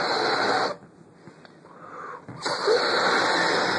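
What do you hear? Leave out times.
A person blowing up a rubber balloon: two long breaths pushed into it.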